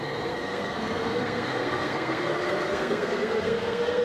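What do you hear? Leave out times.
Siemens VAL208 rubber-tyred automated light-rail train pulling away from the station, its traction drive whining in several tones that rise in pitch as it picks up speed, over the running noise of the train.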